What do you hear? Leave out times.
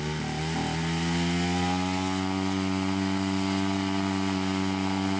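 Large-scale radio-controlled de Havilland Tiger Moth model's engine run up on the ground while held back by hand.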